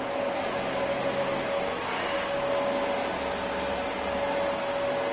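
Dyson DC04 upright vacuum cleaner running steadily while vacuuming carpet: a constant rush of air with a steady whine from the motor.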